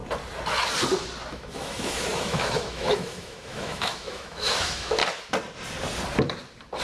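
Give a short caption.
Hockey goaltending drill: skate blades scraping across the ice surface and pucks shot off sticks, knocking against the goalie's pads, stick and the boards.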